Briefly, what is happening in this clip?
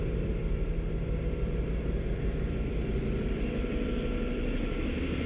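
Bell 47 helicopter's piston engine and rotor running steadily on the ground, heard from inside its open, doorless cabin.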